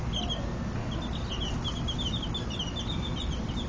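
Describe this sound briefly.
Baby chicks peeping, many short high peeps in rapid succession over a steady low rumble.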